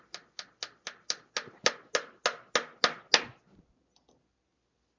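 Claw hammer tapping a small tack nail through fabric into a wooden stretcher frame: about fourteen quick, light strikes, about four a second, growing louder, then stopping about three seconds in.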